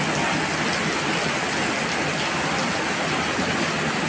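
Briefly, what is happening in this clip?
Heavy rain pouring steadily, splashing on stone steps and paved ground.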